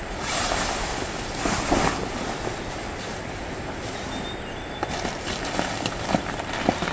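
A heavy canvas tarpaulin rustling and swishing as it is shaken out and spread over a plastic tarp, over a steady outdoor hiss. Near the end come scattered crackles as the tarps are pressed down under hands and knees.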